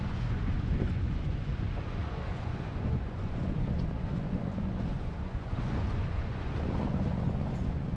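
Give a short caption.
Wind buffeting the microphone and water washing past as a small car ferry crosses the harbour, with its engine's steady drone underneath.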